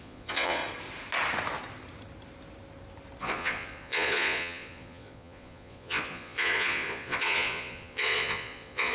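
Sharp metallic clanks and clinks of a hand wrench working against steel strut channel and its bracket as a bolt at its base is tightened. There are about a dozen, irregularly spaced and some in quick pairs, each ringing briefly.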